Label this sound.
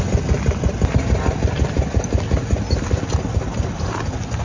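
stationary engine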